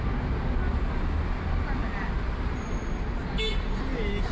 Renmin Rd., Shanghai - in the corner
Sitting in the corner, Traffic Sound, Near the old settlements, Residents voice conversation, Binaural recording, Zoom H6+ Soundman OKM II
Huangpu, Shanghai, China